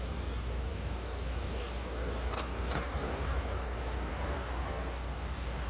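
Steam locomotive standing at a distance, with a steady hiss over a low rumble. Two sharp clicks come about two and a half seconds in.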